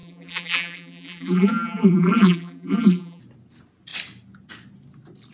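Close-up eating sounds of snow crab dipped in sauce: several quick, sharp slurps and smacks. In the middle comes a wavering hummed 'mmm' lasting about a second, then a shorter one.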